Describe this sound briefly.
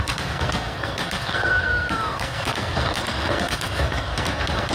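Rapid-fire starmine fireworks barrage.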